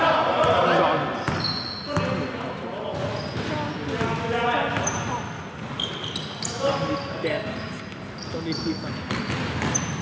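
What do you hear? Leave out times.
Basketball game on a wooden gym court: the ball bouncing on the floor, sneakers giving short high squeaks, and voices in the background, all echoing in a large hall.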